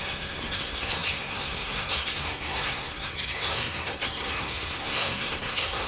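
A heavy generator unit being pushed and dragged across a concrete floor: a continuous scraping, grinding noise with scattered metallic clicks and knocks.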